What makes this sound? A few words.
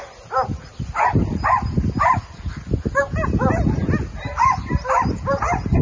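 dog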